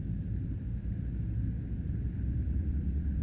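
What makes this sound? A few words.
motorboat engine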